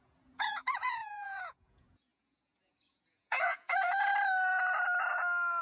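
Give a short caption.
A rooster crows several times.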